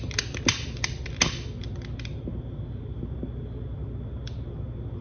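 Scissors snipping a candle wick: a few sharp clicks in the first couple of seconds and one more near the end.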